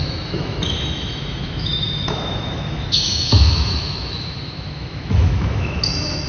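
Basketball game on a hardwood gym court: sneakers squeaking on the floor in short, high-pitched squeaks, with heavy thuds of the ball bouncing, the loudest about three and five seconds in.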